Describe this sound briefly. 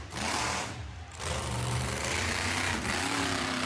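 Monster truck engines revving hard on the dirt track, their pitch swooping up and down again and again as the drivers work the throttle.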